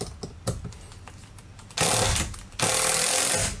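A few faint clicks, then a cordless power driver runs in two bursts of under a second each, driving a sheet metal screw into an aluminium bracket.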